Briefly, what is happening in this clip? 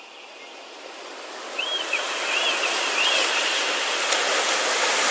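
Nature ambience fading in.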